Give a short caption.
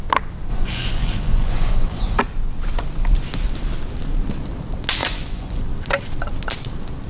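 A knife chopping on a wooden cutting board, in sharp separate strikes.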